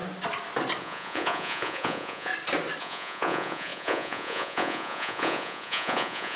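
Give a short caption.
Footsteps and the scrape and rustle of clothing and a backpack brushing the walls while climbing a narrow staircase, with many short knocks throughout.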